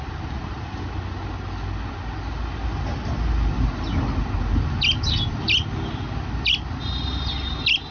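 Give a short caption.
Budgerigars chirping.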